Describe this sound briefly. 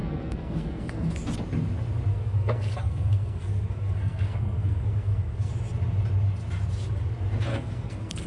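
Steady low machinery drone, with a few light clicks and knocks scattered through it.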